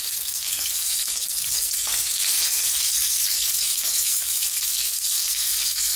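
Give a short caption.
Chicken skewers sizzling steadily as they fry in hot oil in a pan.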